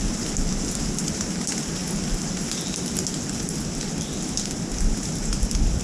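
Light rain pattering, with scattered sharp drop ticks. A low wind rumble on the microphone builds from about five seconds in.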